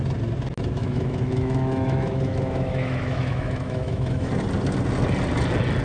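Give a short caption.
Small propeller airplane flying low, its engine droning steadily, with the pitch bending up and down as it passes.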